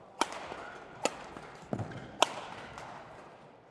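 Badminton rackets striking the shuttlecock in a fast doubles rally: three sharp hits about a second apart, the last and loudest about two and a half seconds in, each echoing briefly in the sports hall. A dull thud, a player's footstep on the court, falls between the last two hits.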